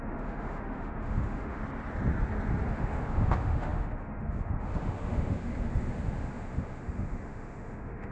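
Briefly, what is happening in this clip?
Road traffic noise: cars running along the street, with low rumble over the recorder.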